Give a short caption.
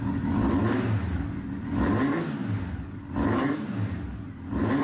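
Honda CB1300 Super Four inline-four engine running through a Moriwaki titanium full exhaust, idling and blipped on the throttle.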